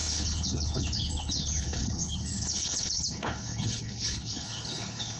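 Small birds chirping and trilling over the low, steady running of a narrowboat's diesel engine, with a single sharp knock about three seconds in.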